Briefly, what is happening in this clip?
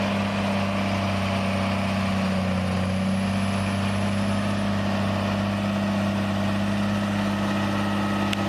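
Truck engine idling steadily, a constant low hum that holds one even pitch throughout.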